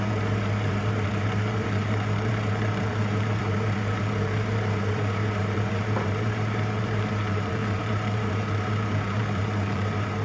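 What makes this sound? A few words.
stand mixer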